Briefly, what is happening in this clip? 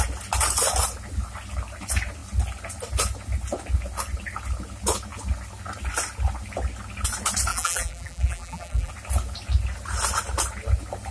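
Fried gatte (gram-flour dumplings) dropped one at a time into a kadhai of boiling curry, each landing with a short wet plop or splash at irregular intervals, over a steady low rumble.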